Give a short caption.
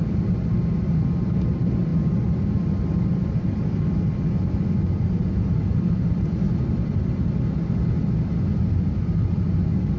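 Steady low rumble of an airliner's jet engines and rushing air, heard from inside the cabin during the descent on approach to landing.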